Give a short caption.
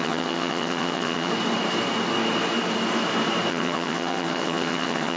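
An R160 subway train arriving at an underground station.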